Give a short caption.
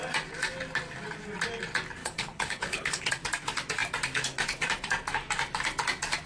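Egg, milk and sugar being beaten by hand in a bowl: a utensil clicks and taps rapidly and continuously against the bowl's sides.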